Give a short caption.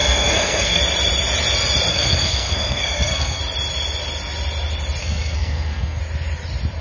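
Vitória–Minas passenger train's cars rolling by on the rails.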